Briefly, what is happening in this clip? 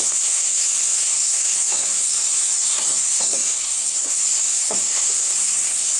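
Dried salt fish frying in oil in a steel wok.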